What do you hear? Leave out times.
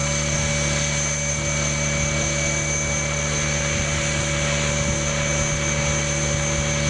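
Align T-Rex 600E electric RC helicopter.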